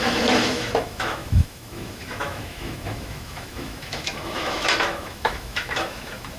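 Handling noises as a toothed carriage belt is fed through the plastic carriage of an HP Designjet plotter: rustling and rubbing of the belt against the plastic, a low thump a little under one and a half seconds in, and a few sharp plastic clicks later on.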